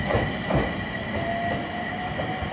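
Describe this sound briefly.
A JR East 701 series electric train pulling away from the platform, its wheel and running noise fading steadily as it draws off.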